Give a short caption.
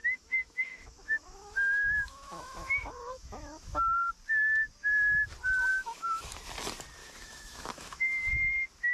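Human whistling: a string of short, clear notes, mostly held level, with a few small glides, whistled as a call to a black kite.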